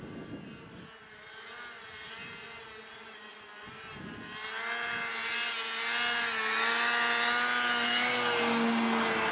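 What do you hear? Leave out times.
Snowmobile engine running under throttle as the sled crosses the field.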